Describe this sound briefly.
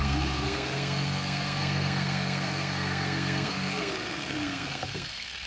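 Corded jigsaw cutting through a plywood sheet with a loud, steady buzz.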